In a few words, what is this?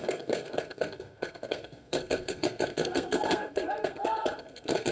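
paintball marker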